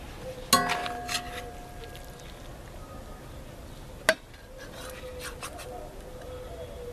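Metal serving spoon clinking and scraping against a steel plow-disc pan and an enamelware plate as rice is dished out. There is a ringing clink about half a second in and a sharp tap about four seconds in.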